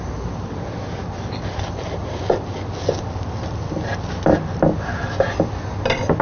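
Knife cutting down through a toasted telera roll and a stuffed burger patty onto a wooden cutting board: a few soft crunches and taps, most of them in the second half.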